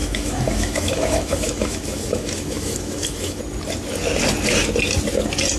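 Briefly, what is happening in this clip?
A dog lapping coffee from a ceramic mug.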